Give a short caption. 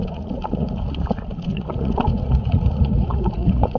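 Underwater sound through a camera in a waterproof housing: a muffled low rumble of moving water, with gurgling bubbles and scattered sharp clicks.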